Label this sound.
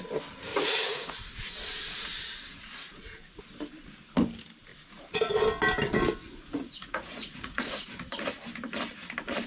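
rolling pin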